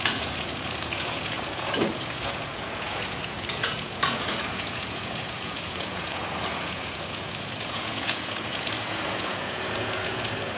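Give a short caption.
Pempek pieces deep-frying in hot oil in a steel wok: a steady sizzle, with a few sharp clicks of metal tongs and a spatula against the pan as the pieces are turned.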